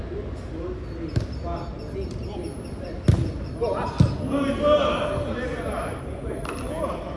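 A football being kicked during play on an artificial-turf pitch: three sharp thuds, the loudest near three and a half seconds in, with players calling out during the play.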